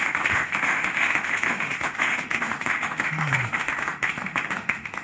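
A roomful of people applauding, a dense patter of many hands clapping at once with a few voices mixed in; the clapping thins out near the end.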